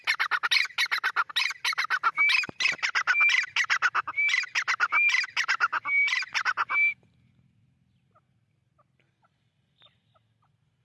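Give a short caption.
Grey francolin calling.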